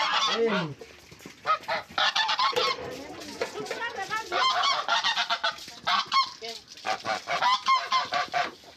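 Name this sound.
fowl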